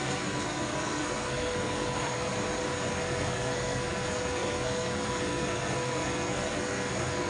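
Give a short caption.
Plastic blown film extrusion line running steadily: a constant whirring drone from its motors and blower, with several steady whining tones over it.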